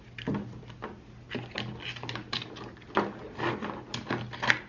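Small clicks, taps and rustles from handling a hard-shell suitcase's pull-out purse clip as a purse strap is hooked onto it and the clip is pushed back against the case.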